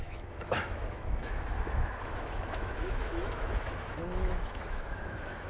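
Strong wind buffeting the microphone with a deep, uneven rumble, over water sloshing against the boat; a single sharp knock about a second in.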